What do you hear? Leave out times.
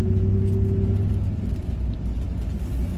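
Intercity coach's engine and tyre rumble heard from inside the cabin while under way. The engine note rises a few times as the bus picks up speed.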